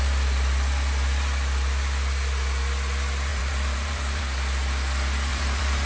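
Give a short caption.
2019 Porsche 911 GT3 RS's 4.0-litre flat-six cold-starting.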